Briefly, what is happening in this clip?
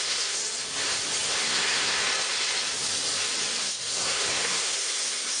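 Handheld plasma cutter cutting 3 mm steel plate, a steady hiss of air and arc with a few brief dips. It is starved of air at only 50 PSI, so it burns through the steel rather than cutting it cleanly, and the tip is not being cooled and is burning out.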